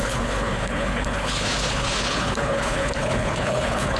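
Car engine and road noise heard from inside the cabin while driving, a steady drone.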